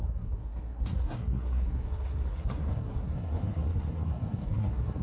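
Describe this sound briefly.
A car driving on a road, heard through a camera held out of its sunroof: a steady, low, unsteady rush of wind and road noise.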